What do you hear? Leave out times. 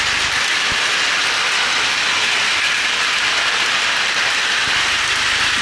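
Many Takara Tomy Plarail battery-powered toy trains running at once on plastic track: a steady, dense rattle of small motors and wheels, with a few faint clicks.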